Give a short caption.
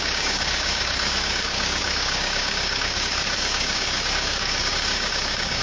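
Truck-mounted rough-terrain forklift's engine running steadily as the forklift is taken off the back of a flatbed trailer.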